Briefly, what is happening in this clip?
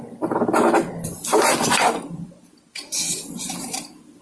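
A small solar floodlight and its cable being handled and turned over: irregular rustling, rubbing and light knocks in short bursts.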